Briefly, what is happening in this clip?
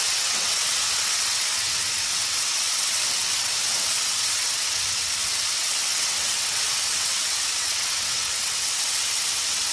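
Iwata AirGunsa 1.3 mm air spray gun hissing as it atomises clear coat.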